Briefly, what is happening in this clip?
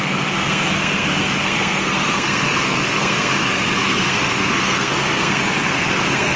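Diesel generator set running steadily with a constant engine hum and drone.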